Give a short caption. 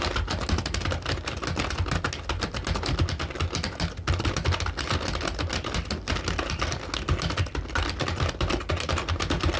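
Computer keyboard being typed on fast and continuously, a dense run of key clicks with a few brief pauses.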